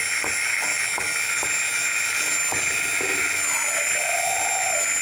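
Electric stick blender running in a stainless steel bowl, beating egg yolk and sugar, its motor giving a steady high whine. During the first three seconds the blender head knocks against the steel bowl in a series of sharp clicks.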